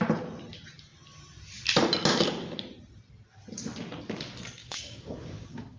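Small hard objects (shells, wooden sticks and plastic construction pieces) clicking and clattering against each other as they are handled and set down together on a table, in several short bursts.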